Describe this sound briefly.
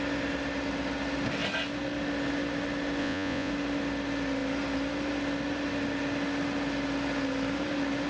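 Caterpillar backhoe loader's diesel engine running at a steady speed while its hydraulic arm digs and dumps, a constant hum that wavers slightly in pitch a few times as the load changes.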